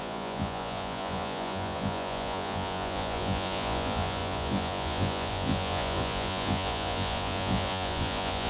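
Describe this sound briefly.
Heavy rain falling on a car's roof and windshield, heard from inside the cabin as a steady hiss.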